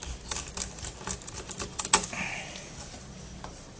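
A quick, irregular run of light clicks and taps as a screwdriver and small screws are handled against the plastic and metal underside of a Dell Studio laptop, with one louder click about two seconds in followed by a brief scrape.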